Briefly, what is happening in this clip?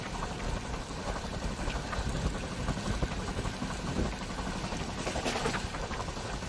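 Passenger coach of the 12716 Sachkhand Superfast Express running at speed, heard from the open doorway.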